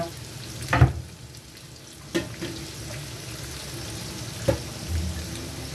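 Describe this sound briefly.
Shallots, garlic and ginger sizzling in a little hot oil in a frying pan while being stirred, the utensil scraping and knocking against the pan again and again. The aromatics are being sautéed until fragrant.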